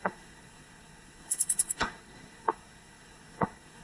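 Chess.com move sounds as pieces are played in a fast bullet game: short wooden clacks, four of them spaced unevenly. About one and a half seconds in comes a quick run of five sharper, brighter clicks.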